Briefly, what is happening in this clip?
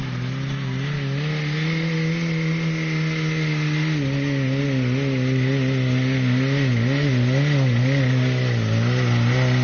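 Suzuki off-road 4x4's engine revving hard as it churns through deep mud, the pitch wavering as the wheels spin, growing louder as it nears.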